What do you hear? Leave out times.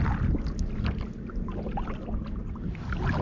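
Kayak paddle dipping and splashing in irregular strokes, with water lapping against the plastic hull of a Lifetime sit-on-top kayak and a low rumble of wind on the microphone.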